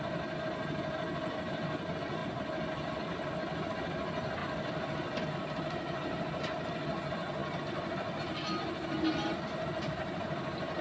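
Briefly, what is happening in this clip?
Heavy tow truck engine idling steadily, with a few short knocks.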